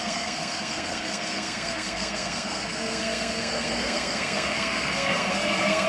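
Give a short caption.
Translohr rubber-tyred guided tram approaching, its electric drive whining over tyre rumble, growing steadily louder as it nears.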